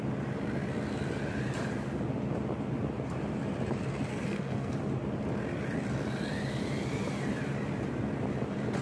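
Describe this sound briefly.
Toy remote-control car's motor whining in repeated spells, its pitch rising and falling with each burst of throttle, over a steady hum and hiss.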